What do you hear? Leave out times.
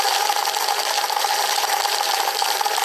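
Deerma NU06 cordless portable blender running loud and steady, its small battery motor whining as it blends ice cubes with water.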